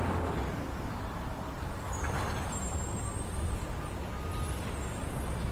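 Steady low outdoor background rumble, with a few faint high chirps about halfway through.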